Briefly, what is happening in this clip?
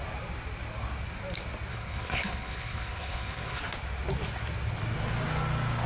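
Night insects chirring steadily in one high, even tone.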